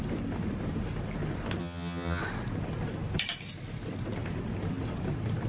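Two quick clinks of metal cutlery against a ceramic plate about three and a half seconds in, over a steady low background rumble.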